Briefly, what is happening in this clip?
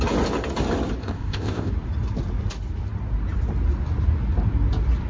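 Steady low wind rumble on the microphone.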